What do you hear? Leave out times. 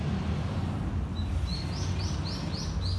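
Small birds chirping, with a quick run of about five short high notes, over a steady low rumble of background noise.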